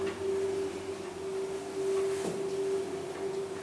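Schindler elevator car travelling upward, heard from inside the car as a steady hum at one pitch.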